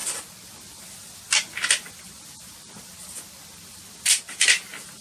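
Soft pastel sticks scratching across black pastel paper in short strokes: a light stroke at first, a sharp pair about one and a half seconds in, and a louder, sharper pair near the end, the first of them the loudest.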